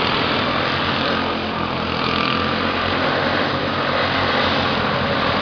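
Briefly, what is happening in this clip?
Midget race cars' small engines running at high revs as the cars circle the oval.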